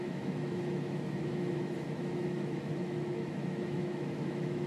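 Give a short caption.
Steady cabin noise inside an Airbus A320-232 on the ground: its IAE V2500 engines running at idle together with the cabin air conditioning, a constant rushing hum with several unchanging tones.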